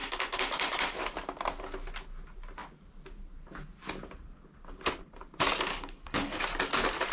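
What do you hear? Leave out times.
Hard plastic clicking and knocking as a toy sniper-rifle blaster is picked up and handled among a pile of plastic toy guns.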